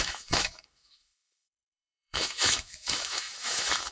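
Two sharp slaps of a hand swatting at a fabric jacket to knock cobwebs off it, then after a short pause the cloth rustling as it is handled.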